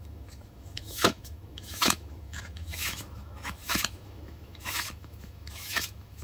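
Pokémon trading cards sliding off one another as they are drawn one at a time from a hand-held stack: six short, crisp swishes, about one a second.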